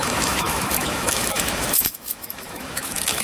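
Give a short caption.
Light metallic clinks and jingles from a Shiba Inu's collar tag as the dog noses at the ground and moves.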